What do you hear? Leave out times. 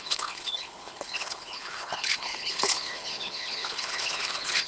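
Wild birds chirping and twittering over faint outdoor ambience.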